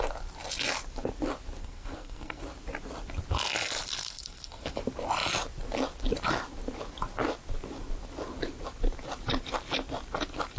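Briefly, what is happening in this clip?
Crunching bites into crisp croissant waffles (croffles), with chewing and small crackles in between.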